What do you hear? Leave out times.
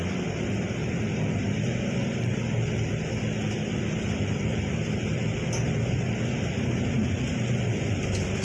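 Steady low drone of a bus engine with road noise, heard from inside the moving bus.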